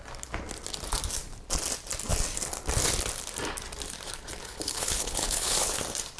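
Rustling and crinkling of a record's inner sleeve as a vinyl LP is handled and slid out of it, in irregular scrapes and crackles.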